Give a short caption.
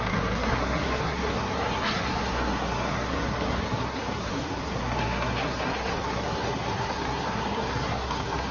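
Diesel engine of a container tractor-trailer running steadily at low speed while the truck manoeuvres and backs up.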